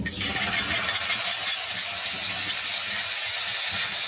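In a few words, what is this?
sizzling pan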